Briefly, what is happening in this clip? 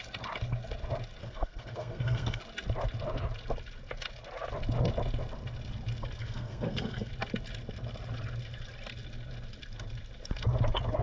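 Underwater sound picked up by a GoPro in its housing: muffled water movement with many small crackling clicks.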